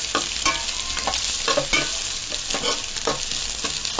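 A metal spoon scraping and clinking against a wide metal pan as chopped vegetables are stir-fried, with a steady sizzle under it. The clicks come irregularly, about two a second.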